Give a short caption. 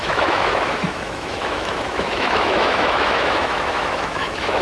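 Rushing wind-and-sea noise on the open deck of a boat, an even hiss that rises and falls in strength.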